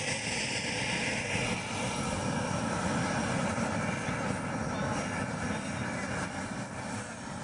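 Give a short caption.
Kingtech K60 model jet turbine running at low power while the RC jet taxis.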